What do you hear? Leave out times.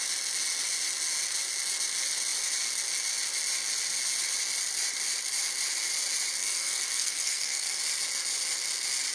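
Flux-core wire-feed welding arc from a Forney Easy Weld 140 FC-i, burning continuously while laying a fillet weld on 10-gauge mild steel: a steady, loud, high hiss with no pauses.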